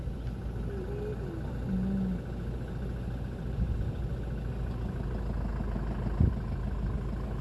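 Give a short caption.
A motor vehicle's engine idling with a steady low hum.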